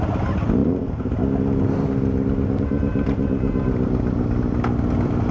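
Benelli TNT 600i inline-four motorcycle engine catching about half a second in with a brief rise in pitch, then settling into a steady idle over the low rumble of other motorcycles idling nearby.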